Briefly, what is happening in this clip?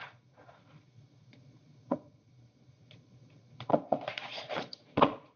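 Pages of a hardback picture book being handled: soft paper rustles and light taps.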